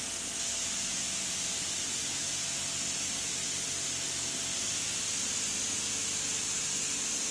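Steady machinery din on an offshore drilling rig's drill floor: a constant high hiss over a low hum with a few steady tones.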